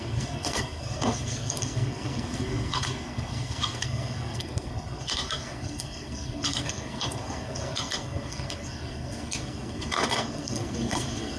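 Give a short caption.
Metal spoon clinking and tapping against a stainless steel mixing bowl in irregular knocks while stirring a chickpea mixture.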